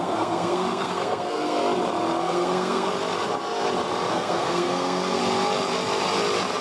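Ford Shelby Mustang's V8 run at full throttle on a chassis dynamometer, loud throughout, its pitch climbing and dropping back several times.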